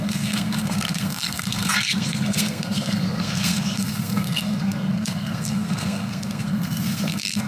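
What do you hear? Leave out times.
Parafilm grafting film being stretched and wound around an olive scion: short crinkling, stretching noises.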